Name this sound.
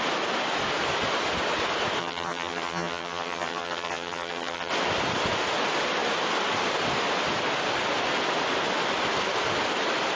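rushing noise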